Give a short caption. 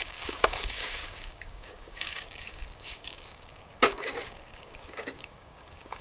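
Packaging crinkling and being torn open by hand in short, irregular bursts.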